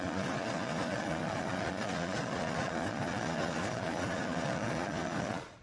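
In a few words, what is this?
propane torch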